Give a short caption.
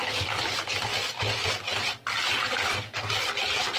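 Hand-held wire balloon whisk beating thin cake batter in a plastic bowl: rapid, continuous scraping and swishing strokes against the bowl, with a few momentary breaks.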